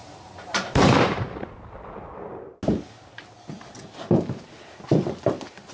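A single loud gunshot about half a second in, ringing away over a second or two, then several footsteps.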